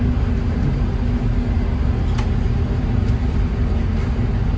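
Steady low rumble and hum of background noise in an indoor range, with a few faint clicks about halfway through and near the end as a magazine is worked at a Draco AK-pattern pistol that won't seat properly.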